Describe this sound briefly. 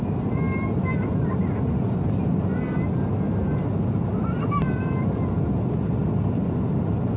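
Steady jet airliner cabin noise on approach, the engines and airflow running at an even level, heard from a window seat with the flaps extended.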